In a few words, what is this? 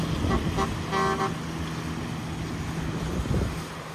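truck engine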